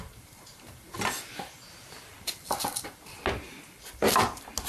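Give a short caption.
Knife chopping on a wooden cutting board.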